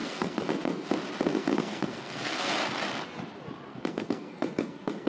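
Fireworks going off: dense rapid crackling, a hissing rush about two seconds in, then a run of separate sharp pops.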